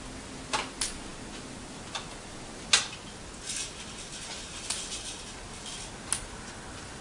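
Scattered light clicks and taps, about half a dozen at uneven intervals, the sharpest about three seconds in, over faint room noise: handling and movement noise as a handheld camera is carried through a room.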